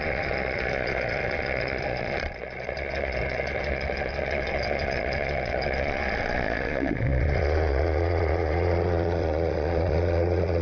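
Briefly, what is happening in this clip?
2005 Mercury 25 hp two-stroke outboard running, heard first underwater beside the spinning propeller as a dense churning noise.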